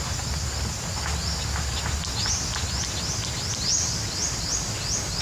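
Outdoor ambience with a steady low rumble and a run of short, high, rising chirps from an unseen small animal, growing to about four a second from about halfway through.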